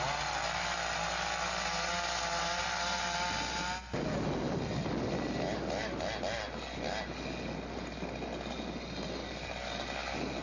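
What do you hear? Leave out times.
Gasoline chainsaws cutting into large wooden logs, heard in three short clips one after another; the engine note wavers and dips as the chain bites into the wood.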